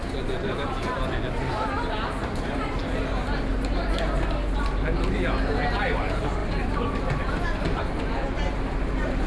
Walked through the underpass from the station platform to the station exit, Binaural recordings, Zoom H4n+ Soundman OKM II
Hualien County, Taiwan, 5 November 2013, 11:15